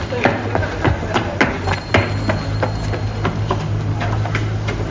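A run of sharp taps, about three a second, stopping about two seconds in, followed by a steady low hum.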